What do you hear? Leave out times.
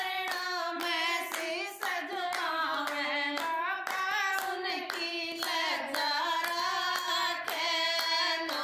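A group of women singing a Hindi devotional bhajan together without instruments, keeping time with steady rhythmic hand claps.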